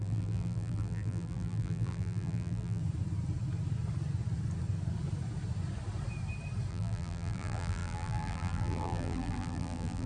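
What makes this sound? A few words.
vehicle engine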